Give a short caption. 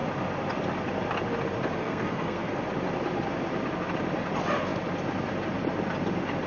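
Tractor-trailer cab interior while driving.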